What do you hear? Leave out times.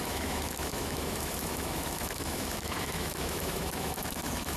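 Baitcasting reel cranked steadily on a slow retrieve, a continuous fine, irregular ticking and whirring.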